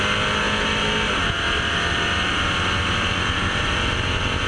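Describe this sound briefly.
Car engine under full throttle during a drag-strip pass.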